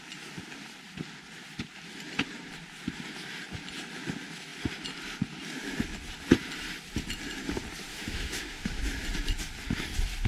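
Footsteps of a hiker walking on a dirt trail, steady steps somewhat under two a second. A low rumble comes in past the middle and grows toward the end.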